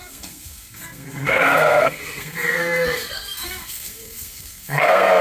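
Suffolk sheep bleating. Several deep calls come at intervals, the loudest near the end, with fainter, higher calls between them.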